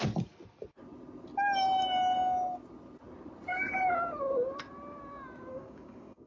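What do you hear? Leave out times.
Domestic cats meowing.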